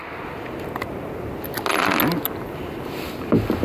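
Spent .22 long rifle brass cases clattering out of a revolver's cylinder onto a wooden bench about two seconds in, followed by two sharp clicks of cases near the end.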